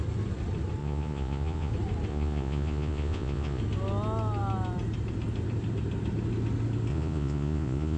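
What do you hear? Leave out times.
Heavy diesel engines of tracked armoured military vehicles, KAAV amphibious assault vehicles among them, running steadily as the vehicles drive past, a continuous low rumble.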